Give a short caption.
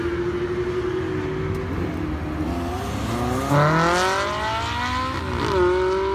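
Ferrari sports cars accelerating hard away one after another, each engine note climbing in pitch through the gears and dropping back at every upshift, several cars overlapping.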